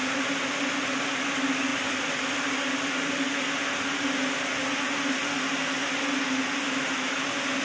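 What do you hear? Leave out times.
Steady hum and hiss of ring spinning frames running in a mill, an even machine drone with a strong low hum that does not change.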